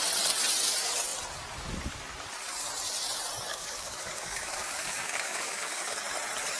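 Water rushing with a steady hiss, as from an opened pipe. About one and a half seconds in, the hiss briefly drops and a dull thump sounds.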